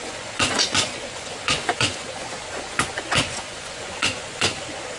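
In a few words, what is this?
bamboo knocking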